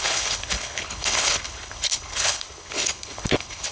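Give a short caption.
Hands squishing, stretching and folding a large mass of slime with small beads mixed in, giving irregular sticky crackles and pops.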